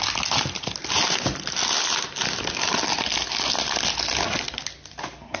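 Foil wrapper of a Score football card pack being torn open and crinkled in the hands: a dense run of crackles that thins out about five seconds in.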